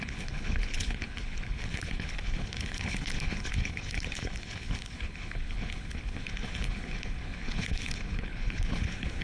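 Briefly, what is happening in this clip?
Mountain bike riding fast down a gravel forest trail: steady crackle of tyres rolling over wet grit, with frequent clicks and rattles from the bike over bumps and low wind rumble on the camera's microphone.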